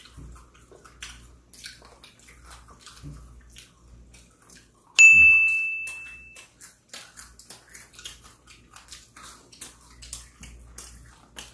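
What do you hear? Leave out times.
Eating and handling crispy fried chicken at a table: many small clicks and crunches.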